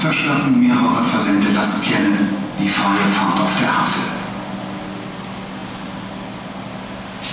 berlin wall of sound-havel grenzturm. j.dickens. 160909